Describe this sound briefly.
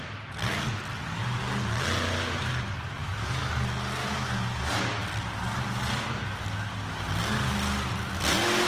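Monster truck engine revving hard and dropping back again and again during a freestyle run.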